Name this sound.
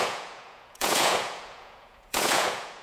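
handgun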